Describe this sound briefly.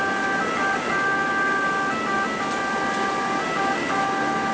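Ambulance two-tone siren sounding continuously, its notes shifting back and forth, heard from inside the cab over engine and road noise.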